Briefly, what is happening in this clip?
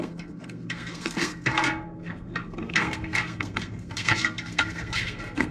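Hard snow crab leg shells clattering and knocking against the sides of an enamel stockpot as they are moved around by hand, a string of uneven clicks and knocks.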